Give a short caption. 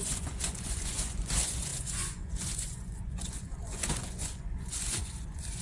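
Clear plastic wrapping bag crinkling and rustling in short irregular bursts as it is handled and pulled off a printer, over a low steady background hum.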